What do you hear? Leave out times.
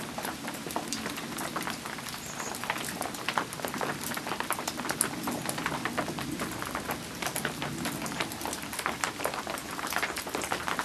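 Rain falling steadily, a dense patter of many small drops hitting close by.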